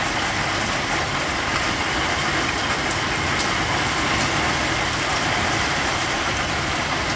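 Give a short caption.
Hail pelting down hard on corrugated metal roofs and trees: a dense, continuous clatter of countless small impacts.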